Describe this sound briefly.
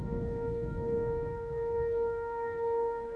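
Distant Whelen outdoor warning sirens pitched at 465 Hz, sounding a steady alert tone that swells and fades in loudness as they rotate. Low wind rumble on the microphone runs underneath.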